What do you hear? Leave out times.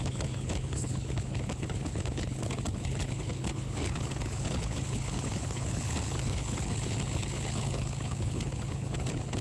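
Harley-Davidson Road Glide Special's V-twin engine running steadily at freeway cruising speed, mixed with constant wind rush and road noise on the open microphone.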